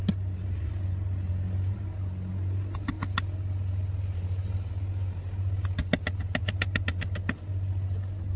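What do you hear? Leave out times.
A vehicle engine idling steadily underneath.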